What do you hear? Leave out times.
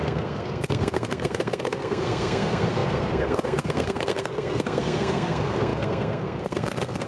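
Aerial fireworks shells bursting in rapid succession, a dense, continuous run of bangs and crackles with no real pause.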